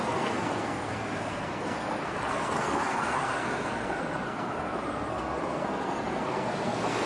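City street traffic: a steady noise of cars driving past, with a faint whine that slides slowly down, rises, then falls again.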